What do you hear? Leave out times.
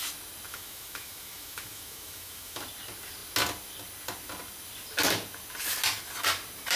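White plastic back cover of a Samsung Galaxy Tab 3 10.1 being pressed onto the tablet: sharp plastic snaps as its clips click into place one at a time, irregularly.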